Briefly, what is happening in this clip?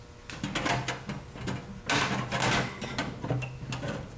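Metal wire grill grate clinking and rattling against a folding stainless steel fire pit as it is lowered and set in place. The clatter comes in three short bursts.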